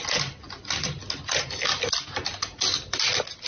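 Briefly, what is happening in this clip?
Kids' bicycle roller chain and crank parts clinking and rattling as the chain is handled and fitted over the chainring, with scattered sharp metallic clicks and short runs of quicker ticking.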